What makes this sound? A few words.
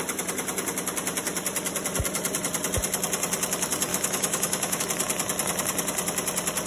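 embroidery machine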